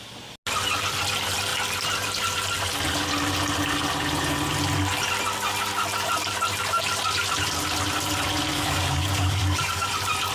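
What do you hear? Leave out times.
Sparge arm spraying hot water into a brewery mash tun: a steady rush and splash of water onto the mash, with a steady machine hum beneath.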